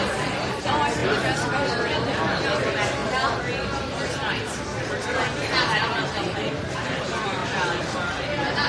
cafe ambience
Recorded with zoom h6 in a cafe